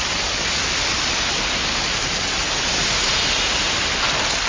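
Loud, steady rushing hiss with no clear tune or voice in it.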